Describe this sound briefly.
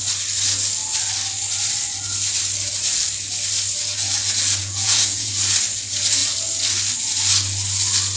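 Plastic-gloved hand rolling a flour-coated egg in a bowl of beaten egg wash: irregular soft crinkles of the glove and small wet clicks, over a steady low hum.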